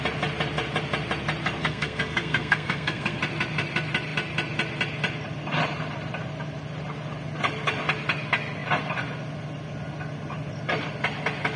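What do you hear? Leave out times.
An engine idling steadily.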